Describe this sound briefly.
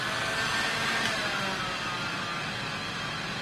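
Electric heat gun blowing steadily, shrinking heat-shrink tubing onto a fishing-rod section.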